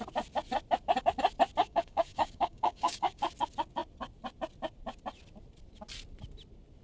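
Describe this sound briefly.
Domestic chickens clucking.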